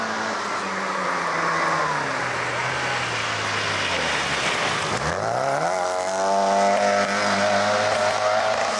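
Classic Mini rally car engine: the revs fall as it slows into a corner and sink very low about four and a half seconds in. It then revs sharply up as it accelerates away and holds high revs.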